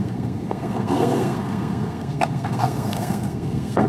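Cord rubbing and scraping as it is drawn through a hole punched in a hardcover book's spine, with a few light taps from handling the book.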